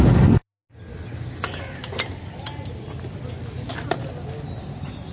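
Motorcycle riding noise, engine and wind, that cuts off abruptly under half a second in; then a quiet background with a few sharp light clicks and taps, about four scattered over the next few seconds, as hands handle the rear of a parked Hero motorcycle.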